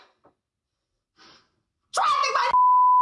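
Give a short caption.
Soft breaths.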